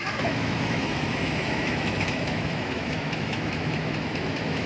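Steady mechanical rumble and hiss with a low hum underneath, keeping an even level throughout.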